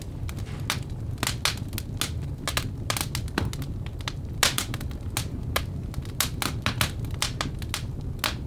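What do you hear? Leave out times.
Wood fire crackling.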